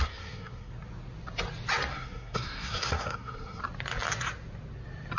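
Footsteps of new rubber-soled golf shoes on a stone tile floor: about five sharp steps and sole scuffs, roughly one a second, some with a short squeak.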